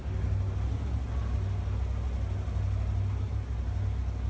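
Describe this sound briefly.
Arrinera Hussarya race car's mid-mounted V8 engine running at a steady idle while still cold, low and deep.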